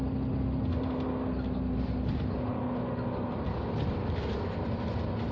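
Steady drone of a moving road vehicle heard from inside: engine hum and road noise. A low steady hum fades out about three and a half seconds in and returns near the end.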